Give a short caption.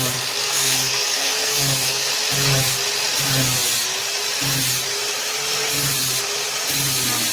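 Corded angle grinder running continuously as its disc grinds down body filler on a fiberglass golf-cart cowl, with a high whine and a lower note that wavers slightly as the disc bears on the surface.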